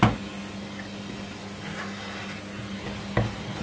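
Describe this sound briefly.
A vacuum cleaner running with a steady hum, sucking dust out of a floor nozzle.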